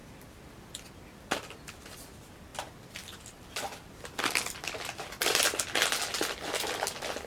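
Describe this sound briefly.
Snack packaging being handled and crinkled.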